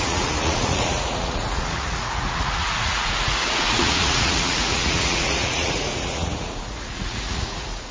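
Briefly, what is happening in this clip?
Storm surf breaking and washing up a pebble beach, with wind buffeting the microphone.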